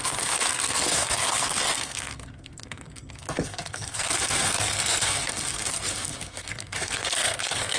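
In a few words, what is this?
plastic wrapping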